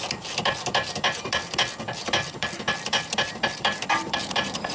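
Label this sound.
ratchet wrench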